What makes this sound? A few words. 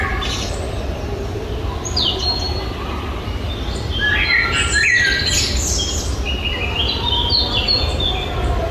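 canary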